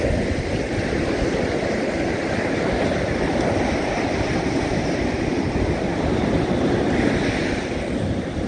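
Ocean surf breaking and washing up the sand in a steady rush.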